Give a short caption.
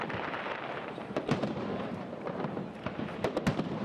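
Fireworks display: aerial shells bursting in quick succession, a steady run of sharp bangs over a continuous rumble.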